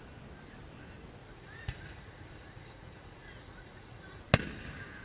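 Distant aerial firework shells bursting: a soft bang about one and a half seconds in, then a sharper, louder bang near the end with a short echoing tail. Faint high chirps sound in the background.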